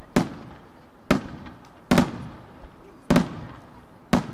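Aerial firework shells bursting in a starmine sequence. Five sharp bangs come about a second apart, each followed by a rolling echo that fades before the next.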